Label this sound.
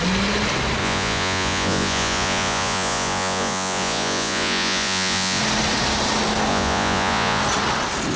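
garbage truck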